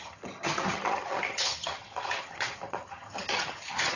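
Hands working with taped cardboard boxes: irregular light taps, knocks and rustles.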